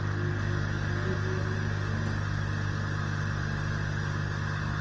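Steady low electrical hum of a household appliance running, with a faint high whine over it.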